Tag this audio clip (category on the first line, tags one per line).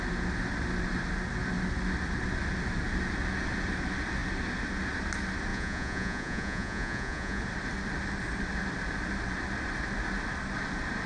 Soundscapes > Nature
Dendrophone
nature
field-recording
raspberry-pi
natural-soundscape
weather-data
alice-holt-forest
phenological-recording
data-to-sound
artistic-intervention
modified-soundscape
sound-installation
soundscape